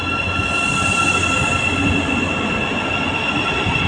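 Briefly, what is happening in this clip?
Thameslink Class 700 electric multiple unit pulling into the platform and rolling slowly alongside, its running noise carrying a thin, steady high whine.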